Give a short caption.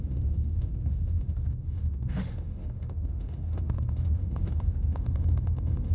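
Low, steady rumble of a car's engine and tyres heard from inside the cabin while driving slowly.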